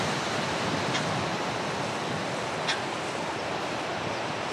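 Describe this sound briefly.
Stormy surf breaking steadily on a sandy beach, with strong wind buffeting the microphone. Short high calls of gulls come through now and then.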